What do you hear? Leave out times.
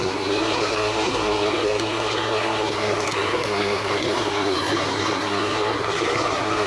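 Forage harvester chopping maize for silage, heard as a steady engine drone with a constant low hum.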